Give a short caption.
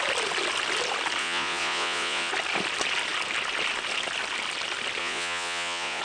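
Whole raw chickens deep-frying in hot oil in a steel wok, the oil sizzling and crackling steadily.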